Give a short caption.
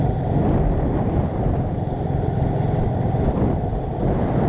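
Golf cart driving along a road: a steady low rumble from the moving cart and its tyres, with no breaks.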